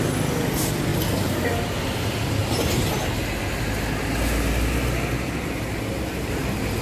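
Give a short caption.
Diesel engine of a Mercedes-Benz OH 1626 coach running as the bus pulls away.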